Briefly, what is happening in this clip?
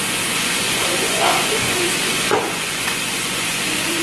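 Hamburger patties sizzling steadily in oil in a frying pan, with two short knocks.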